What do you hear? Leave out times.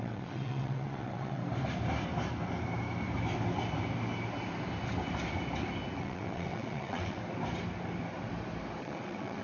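Nippon Sharyo P865 light rail train rolling slowly past close by: a steady rumble of wheels on rail with a low electric motor hum and some wheel clatter.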